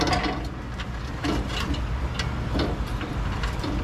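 Tubular steel underbody guard clanking and knocking against a Hummer H2's frame as it is held up and worked into place: a quick clatter of knocks at the start, then single knocks every half second or so, over a steady low hum.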